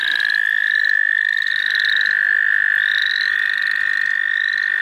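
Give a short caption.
A chorus of American toads giving long, steady, high trills.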